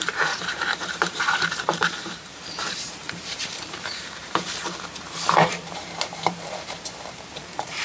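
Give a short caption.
Handling sounds of a miniature dollhouse being fitted onto its display base.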